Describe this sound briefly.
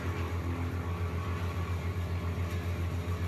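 Wood chipper's engine running steadily with a fast, even throb.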